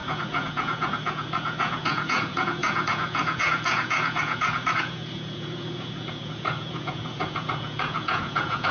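Small flat file rasping back and forth on the corners of a small part in quick strokes, about three to four a second, with a short pause about halfway through. It is lightly smoothing rough corners off a part that fits too tightly in its holes.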